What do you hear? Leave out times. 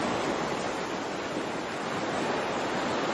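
Ocean waves washing continuously.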